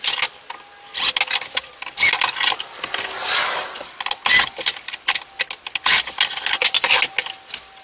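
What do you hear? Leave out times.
Cordless drill driving one-inch drywall screws into a wooden panel.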